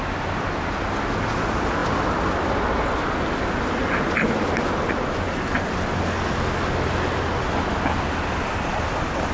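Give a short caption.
City street ambience: a steady wash of traffic noise.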